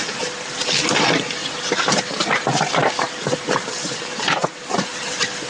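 Paper cards and sheets rustling and crackling as they are handled and shuffled, in irregular short crackles and taps.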